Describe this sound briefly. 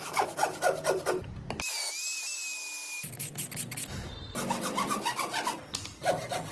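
Hand tools working solid wood in short clips one after another: a chisel tapping and cutting, a handsaw rasping through a block in repeated strokes, and a chisel paring off curls of wood.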